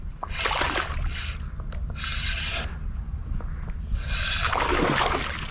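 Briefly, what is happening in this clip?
Fishing reel being cranked as a hooked redfish is brought in.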